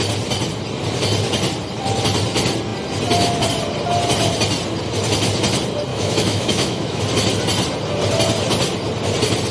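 Electric model freight train rolling past on its track. The wheels click in a steady rhythm over the rail joints over a continuous running rumble.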